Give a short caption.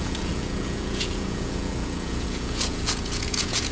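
Steady drone and low hum of boiler-room machinery, overlaid by four short spells of crackling and crinkling as rubberized repair tape is handled and pressed over a leaking pipe.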